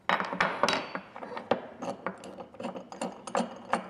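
Irregular metallic clicks and clinks as a small steel pipe wrench is handled and taken apart: its hook jaw, knurled adjusting nut and frame knock and rattle against each other.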